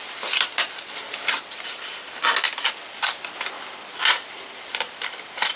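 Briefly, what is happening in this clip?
Sharp clicks and taps of a pry tool and fingertips working a thin metal RAM shield cover loose from a laptop's motherboard.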